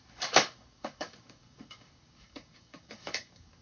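Scattered clicks and knocks of plastic Nerf gear being handled and strapped on, the loudest a sharp knock about half a second in, with a few lighter clicks after.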